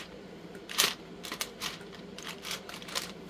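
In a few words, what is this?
resin charms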